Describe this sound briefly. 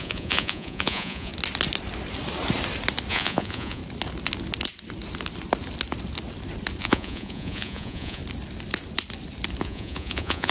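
Wood campfire crackling, with sharp irregular pops and snaps from the burning sticks over a low steady rumble of the flames.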